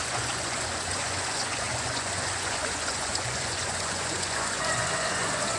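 Shallow rocky river running steadily over stones: a continuous rushing of water.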